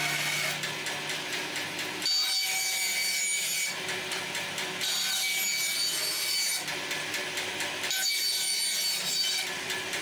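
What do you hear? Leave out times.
Woodworking bandsaw with a freshly fitted blade running and cutting through a wooden board.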